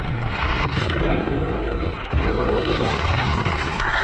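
Underwater drone's electric thrusters whirring steadily, heard underwater through the GoPro mounted on the drone.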